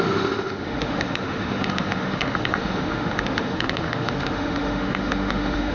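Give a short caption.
Vintage two-stroke scooter engine running under way on a wet road, with wind and road noise.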